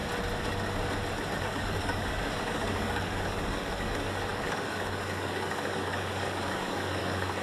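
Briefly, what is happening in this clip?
Kubota rice combine harvester's diesel engine running steadily, with a regular low throb, as the tracked machine crawls through a soft, muddy paddy field.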